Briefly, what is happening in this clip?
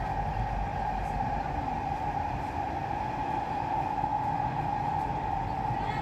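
Interior running noise of an SMRT Kawasaki-Sifang C151B metro train travelling between stations.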